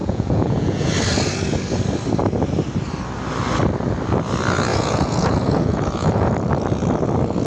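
Road traffic passing close by on a bridge, with a truck and a motorcycle going past, under steady low wind rumble on the microphone. The traffic noise swells about a second in and again around the middle.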